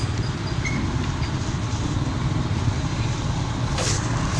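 Slow road traffic heard from a motorcycle: a steady low engine rumble with road noise, and two short hisses near the end.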